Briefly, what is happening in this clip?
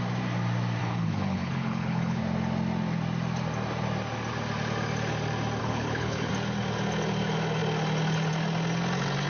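A 2009 John Deere 5095M tractor's turbocharged four-cylinder diesel running as the tractor drives.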